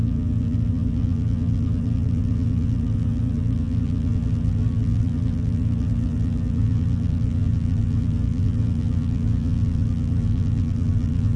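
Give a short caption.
2024 Nissan Frontier Pro-4X 3.8 L V6 idling steadily just after a cold start through an MBRP Armor Pro stainless-steel exhaust.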